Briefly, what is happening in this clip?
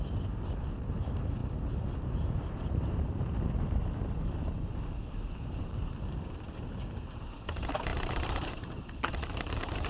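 Mountain bike ridden fast downhill on a helmet or bar camera: a steady rumble of tyres on dirt, asphalt and gravel, mixed with wind on the microphone and the rattle of the bike.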